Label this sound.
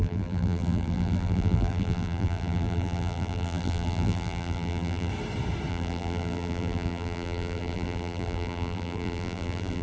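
excavator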